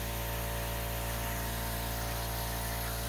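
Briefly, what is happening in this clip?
Air compressor motor running steadily with a constant hum while it inflates an inflatable raft.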